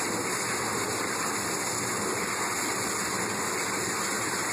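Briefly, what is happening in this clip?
Steady rushing noise of a burning propane tank's jet of flame together with the fire hose streams of water sprayed onto it.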